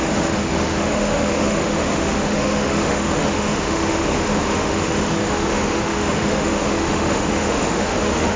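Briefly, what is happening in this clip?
Prachi paddy thresher running steadily under load while threshing paddy, a continuous loud mechanical hum.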